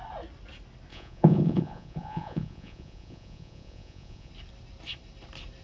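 A dog's brief vocal sounds: a short one at the start and a louder one about one and a half seconds in, then a quiet stretch with a few faint clicks.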